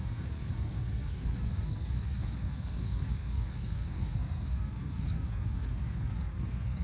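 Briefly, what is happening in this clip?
Steady high-pitched drone of an outdoor insect chorus over a low rumble.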